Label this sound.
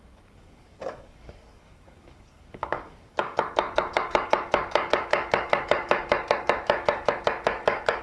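knife chopping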